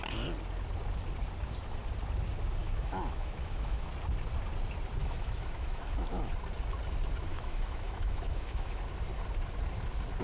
Sintra, gardens around Palácio da Pena - white swans
two white swans snorting and grunting. each making a different sound. splashing about a bit. they were rather perplexed by the presence of the recorder.